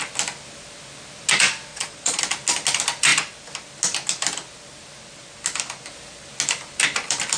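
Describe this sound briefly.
Keys of a Tandy electric typewriter/word processor keyboard being typed on, in irregular runs of clicks with short pauses between words.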